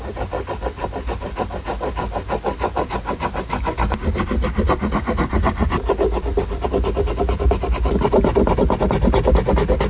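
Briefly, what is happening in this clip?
Oil pastel stick scribbling rapidly back and forth on paper, a dense scratchy rubbing made of many quick strokes.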